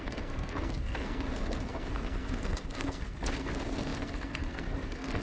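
Mountain bike rolling over a loose gravel dirt road: tyres crunching over stones and the bike clattering in short clicks, over a steady low wind rumble on the camera's microphone.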